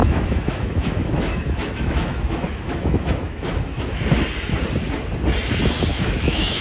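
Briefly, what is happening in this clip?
Rail car riding along the track in a train pulled by a steam locomotive: steel wheels rumbling and knocking over the rail.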